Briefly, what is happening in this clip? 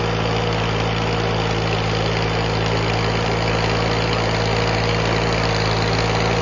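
Massey Ferguson 240 tractor's three-cylinder diesel engine running steadily as it works through a flooded field, getting gradually louder as it comes closer.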